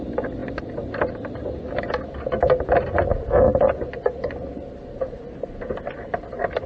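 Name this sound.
underwater clicks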